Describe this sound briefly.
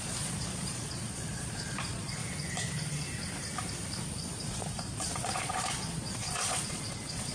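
Steady high-pitched insect chorus, a fast even pulsing with a thinner hiss above it, with a few sharp rustles and snaps in the leaf litter.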